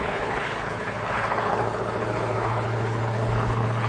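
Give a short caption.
Union Pacific 844 steam locomotive, with E9 diesel 6936 in the train, starting away in the distance.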